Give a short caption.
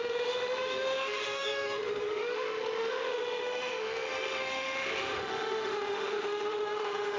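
Several mini sprint race cars lapping a dirt oval at full throttle.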